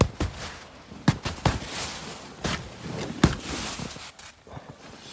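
A hand pushing and tapping at the snow-loaded wall of an MSR Hubba Hubba NX2 tent from inside: several dull knocks on the nylon fabric, with a rustling slide of snow and fabric in the middle.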